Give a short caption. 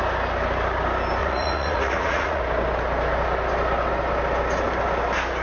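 Diesel engine of a Volvo lorry running steadily as it moves at walking pace, a constant low rumble with road and mechanical noise over it.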